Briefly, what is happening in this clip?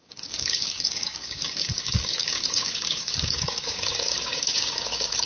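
Curdled milk, whey and curds together, poured from a metal pot into a cloth-lined bowl.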